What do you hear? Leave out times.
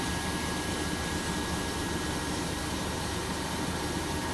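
Jonsen SGP1000 deburring and edge-rounding sander running steadily: a loud, even machine hum with two steady whining tones over it.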